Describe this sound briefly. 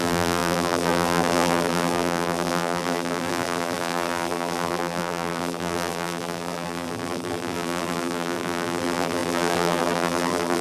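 Ocean surf.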